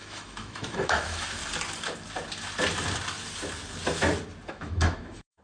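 Refrigerator door being opened and handled, with a run of knocks and thumps, the loudest about a second in and again near five seconds. The sound cuts off abruptly about five and a half seconds in, leaving faint room tone.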